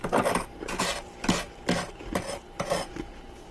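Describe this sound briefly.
Metal spoon scraping and scooping into thick, powdery freezer frost, crunching as it digs.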